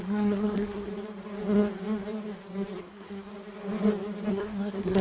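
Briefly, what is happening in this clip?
Honeybee colony buzzing: many bees humming together in a steady low drone that swells and fades, with occasional brief ticks.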